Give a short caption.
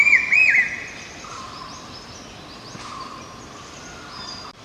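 A bird calling loudly.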